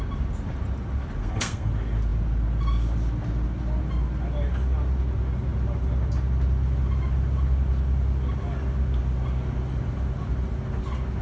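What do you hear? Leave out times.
Inside a Volvo city bus under way.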